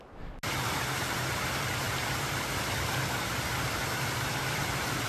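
Steady rushing of water from a small waterfall, starting abruptly about half a second in.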